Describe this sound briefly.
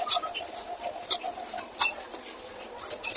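Hands kneading pearl millet dough in a steel plate: about a dozen faint, irregular sharp clicks and taps as the hands knock and scrape against the metal plate.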